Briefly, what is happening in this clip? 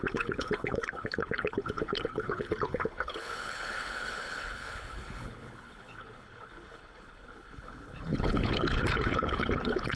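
Scuba diver breathing through a regulator. Long stretches of rushing, crackling exhaust bubbles alternate with three shorter, quieter inhalations, each a steady hiss with a faint whistle-like tone through the regulator.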